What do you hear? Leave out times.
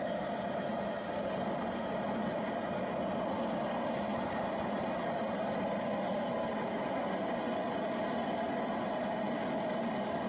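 Homemade waste-oil burner firing a melting furnace, its forced-air blower and flame running with a steady rushing noise and a hum.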